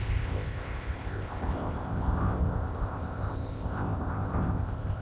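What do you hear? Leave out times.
On-board sound of a Yamaha R15 motorcycle on the move: its single-cylinder engine runs steadily under wind noise on the microphone.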